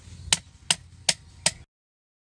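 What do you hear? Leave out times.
Machete chopping at grass and low vegetation.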